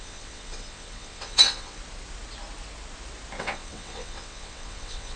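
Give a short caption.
Sheet metal and hand tools handled on a steel workbench.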